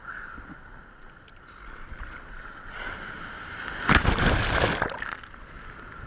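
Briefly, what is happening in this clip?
Seawater sloshing and splashing around an action camera at the water's surface.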